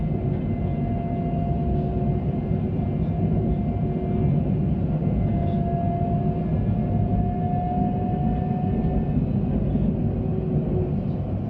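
Alstom Citadis tram running at speed, heard from inside the car: a steady low rumble from the wheels on the rails, with a steady whine that rises slightly about seven seconds in.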